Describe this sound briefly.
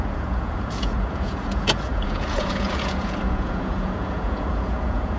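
Road traffic passing slowly, heard from inside a car's cabin over a steady low rumble and hum.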